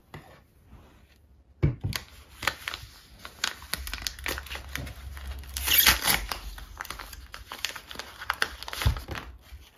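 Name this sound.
packaging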